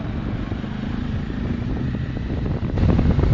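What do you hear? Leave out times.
Bajaj Dominar 400's single-cylinder engine running while the motorcycle is ridden, with wind noise on the microphone.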